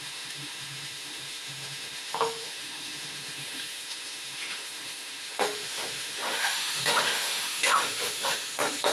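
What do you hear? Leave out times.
Chopped tomatoes and boiled eggs frying in a metal kadai with a steady low sizzle.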